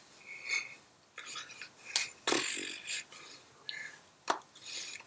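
Hands clapping and tapping against each other and the chest while signing in sign language, a handful of sharp claps within a few seconds, mixed with soft breath and mouth noises.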